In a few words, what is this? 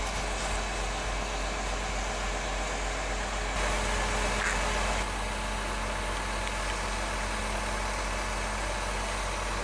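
crane engine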